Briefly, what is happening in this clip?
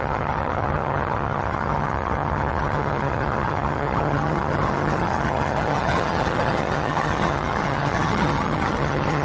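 City street traffic.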